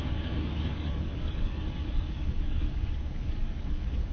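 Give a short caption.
Coal train's cars rolling past, wheels rumbling and clattering on the rails.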